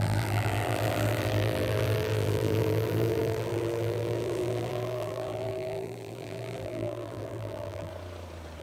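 40 hp Mariner four-stroke outboard motor running under power as the boat accelerates away, its pitch rising slowly. It fades steadily as the boat draws off, from about four seconds in.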